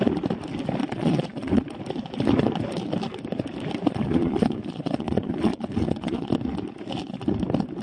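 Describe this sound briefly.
Ride noise of a mountain bike on dirt singletrack, picked up by a camera mounted on the bike: a steady rumble.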